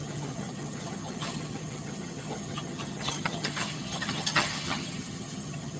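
Steady outdoor background noise, a low hum with a high hiss, with a few faint, irregular clicks between about one and four and a half seconds in.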